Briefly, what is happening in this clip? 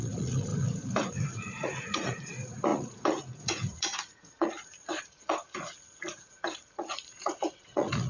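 Corned beef and diced potatoes simmering in a frying pan, with scattered pops and sharp ticks.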